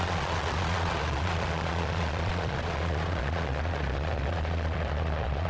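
Dassault Falcon 8X's three Pratt & Whitney Canada PW307D turbofans at takeoff power during the takeoff roll: loud, steady jet noise with a deep rumble underneath. The hiss on top fades near the end as the jet moves away.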